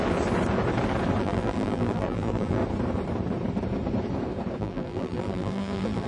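Engine of an open-cockpit, Seven-style sports car running hard at speed, with heavy wind buffeting the onboard microphone. The sound eases a little about four and a half seconds in as the car slows for a corner.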